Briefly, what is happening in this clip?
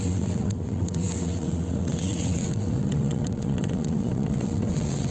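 Cabin noise of a GolAZ AKA-5225 city bus under way: a steady low drone with the hum of the rear axle, and a few light clicks and rattles.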